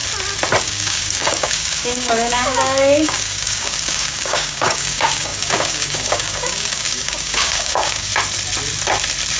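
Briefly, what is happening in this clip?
Cooked rice frying and sizzling in a pan, stirred and tossed with chopsticks and a spatula that scrape and click against the pan again and again. A few short high squeaky calls come through in between.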